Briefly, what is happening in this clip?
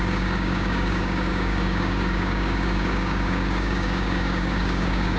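Diesel engine of a C3 concrete mixer pump running at a steady speed, with a constant hum and mechanical noise from the machine.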